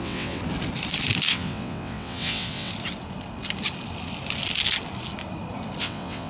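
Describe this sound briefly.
Hands putting food into a steaming hot pot: several short bursts of crinkling plastic wrap on a foil tray and a few sharp light clicks, over a steady low hiss.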